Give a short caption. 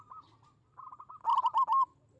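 Zebra dove (perkutut) singing its loud rolling coo.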